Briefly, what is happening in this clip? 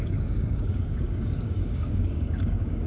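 Small river boat's engine idling, a steady low rumble, with a few faint light taps.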